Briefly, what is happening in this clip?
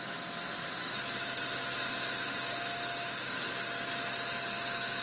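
Passenger train at the platform.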